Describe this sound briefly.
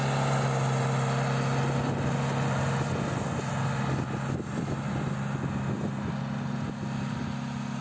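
John Deere 3140 tractor's six-cylinder diesel engine running under load while pulling a three-furrow plough, a steady drone.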